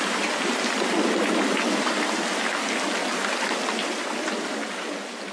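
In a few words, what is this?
crackling noise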